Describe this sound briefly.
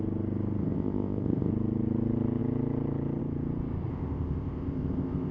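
Honda Rebel 500's 471 cc parallel-twin engine running through an aftermarket full-system exhaust while riding, a steady and fairly loud exhaust note.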